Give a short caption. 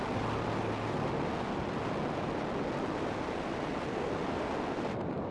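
Loud, steady wind noise on a skydiver's helmet-camera microphone during descent under an open parachute canopy.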